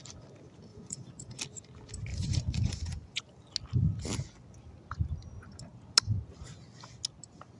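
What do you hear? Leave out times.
Small dog chewing and licking up small pieces of chicken, a string of quick sharp mouth clicks, with a few short low rumbles between them.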